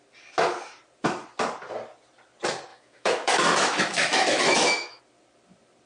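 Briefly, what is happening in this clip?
Hard plastic toy being batted and pushed about by a cat.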